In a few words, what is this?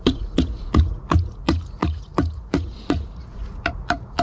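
hammer on ice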